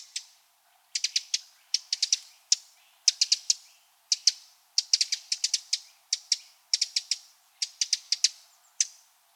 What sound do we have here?
Sound effects > Animals
eurasian wren alarm (close)
Eurasian/northern wren alarm call. Recorded from 1.5m distance. Location: Poland Time: November 2025 Recorder: Zoom H6 - SGH-6 Shotgun Mic Capsule
alarm-signal, nature, alarm, forest, northen-wren, alarm-call, bird, wren, field-recording, euroasian-wren, single, call